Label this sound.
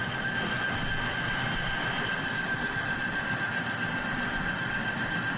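hum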